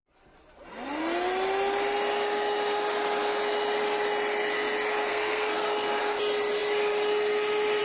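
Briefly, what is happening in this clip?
A handheld Oshotto car vacuum cleaner runs steadily with a motor whine and rushing air as its nozzle sucks dirt from the car's floor carpet.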